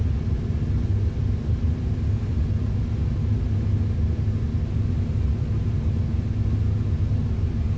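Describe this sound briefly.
Concrete mixer truck's diesel engine running steadily, heard from inside the cab as a low, even rumble.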